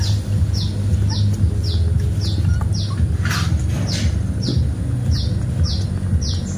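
A small bird chirping in the background, short falling chirps about twice a second, over a steady low hum.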